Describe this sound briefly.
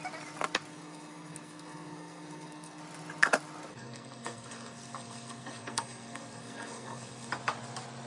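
Utensil clicking and scraping against a frying pan while stir-frying rice: irregular light clicks with a few louder knocks, over a steady low hum.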